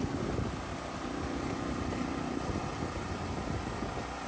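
A food truck's onboard engine running steadily with an even hum.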